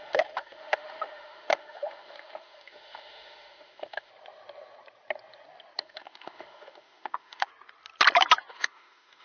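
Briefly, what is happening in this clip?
Water splashing and sloshing close to the microphone in irregular strokes, as from someone swimming, with quieter lapping and gurgling between them.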